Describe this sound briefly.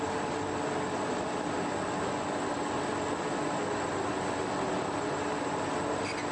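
Industrial machinery of a waste gasification plant running steadily: a loud continuous mechanical drone with a steady hum.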